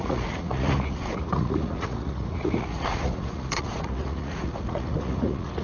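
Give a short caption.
Water lapping against the hull of a small boat over a steady low rumble.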